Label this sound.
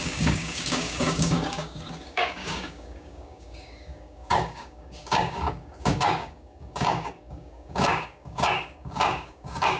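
knife chopping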